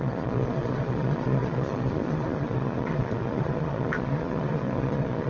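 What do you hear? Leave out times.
Steady machine hum with several pitched tones.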